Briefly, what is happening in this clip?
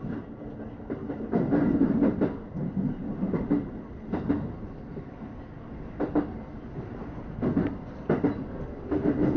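JR West 223 series electric train running over jointed track and points.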